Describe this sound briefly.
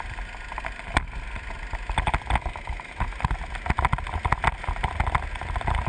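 Go-kart engine running hard through a lap, heard from the kart itself, with wind buffeting the onboard microphone into a constant rough rumble.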